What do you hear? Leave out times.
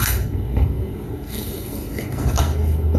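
Spring-release metal cookie scoop working in a stainless steel bowl of stiff oatmeal cookie dough: a few sharp clicks and scrapes as the dough is scooped and the lever is squeezed to release it.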